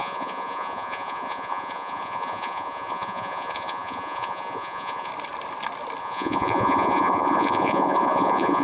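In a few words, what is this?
scuba bubbles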